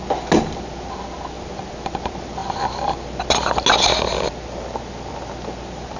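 A few sharp knocks and clicks with rustling, as things are handled and moved. One knock comes early, the loudest cluster of clatter and rustle about three and a half seconds in, and a last click near the end.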